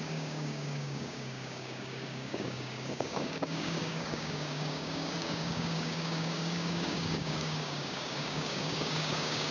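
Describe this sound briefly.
Car engine running as the car drives through deep floodwater, its hum falling and rising several times with the revs, under a steady hiss of water spraying from the tyres and rain. Heard from inside the car.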